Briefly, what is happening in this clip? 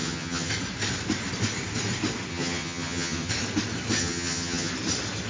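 Freight train of loaded gondola wagons rolling past, gathering speed: a steady rumble with rapid clickety-clack of steel wheels over rail joints.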